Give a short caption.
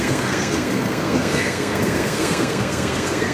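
Tank cars of a CN manifest freight train rolling slowly past, a steady noise of steel wheels on the rails as the train crawls through a speed restriction.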